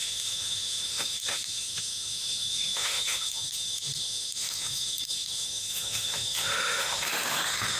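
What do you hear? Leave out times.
Night insects, crickets among them, chirring steadily on one high pitch.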